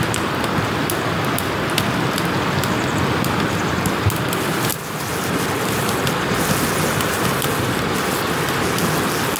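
Campfire crackling, with irregular sharp pops over a steady rushing background.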